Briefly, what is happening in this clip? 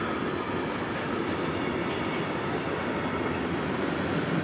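Freight train of tank wagons rolling past.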